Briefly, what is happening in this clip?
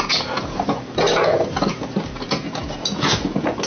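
Irregular light clicks and scrapes as a smart light switch's plastic body and metal mounting strap are pushed into a wall electrical box and fastened with a hand screwdriver.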